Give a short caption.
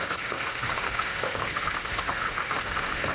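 Whole barramundi frying in hot oil in a wok: steady sizzling with a dense crackle of small pops.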